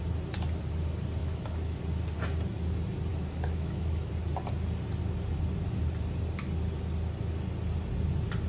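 A few faint clicks of a plastic oil-bottle cap being twisted and worked open by hand, over a steady low hum.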